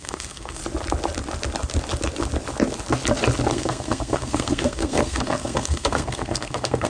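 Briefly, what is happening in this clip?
Wire balloon whisk beating chocolate batter and meringue in a glass bowl.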